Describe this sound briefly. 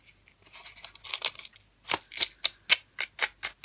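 Small craft scissors snipping the edges of folded paper: a series of short sharp snips, coming in quick runs.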